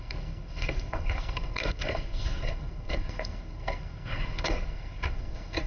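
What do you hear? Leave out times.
Scattered clicks, taps and light knocks of a motorcycle radio head unit and its small mounting hardware being fitted into the fairing bracket by hand and screwed down.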